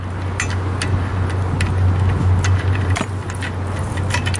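Socket ratchet clicking in irregular single clicks as it turns a long bolt against a nut held by an adjustable wrench, drawing steel headset cups into a bicycle frame's head tube. A steady low hum runs underneath.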